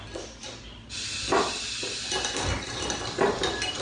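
Food sizzling in a frying pan on a gas stove, the steady hiss starting about a second in, with a few light knocks and clinks of kitchenware.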